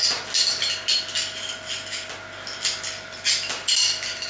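Small steel bolts, nuts and washers clinking as they are handled and set down on a concrete floor: a run of light, irregular metallic clinks.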